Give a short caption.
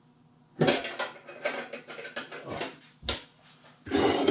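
Metal collector's tins and card packs being handled on a wooden desk.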